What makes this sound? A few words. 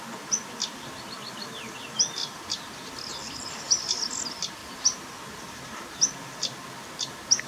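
birds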